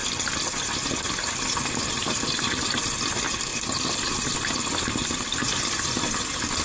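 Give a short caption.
Mini sweet peppers frying in hot olive oil in a pan: a steady sizzle with fine crackles.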